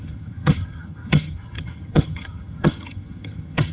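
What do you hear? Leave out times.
Machete chopping through a thin bamboo stick laid on concrete.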